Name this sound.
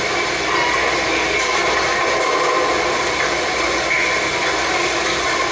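table tennis ball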